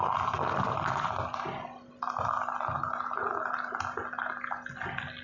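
A stream of water poured from a metal kettle into a tall glass over drink powder. The pour breaks off for a moment about two seconds in, then resumes and grows fainter toward the end.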